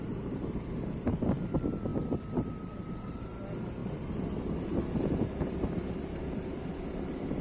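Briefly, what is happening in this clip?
Steady wind and road noise from a vehicle moving along a wet road.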